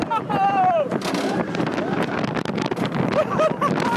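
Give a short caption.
Steel rollercoaster train of The Smiler, a Gerstlauer Infinity Coaster, running through its course: a steady rush of wind on the microphone and track noise.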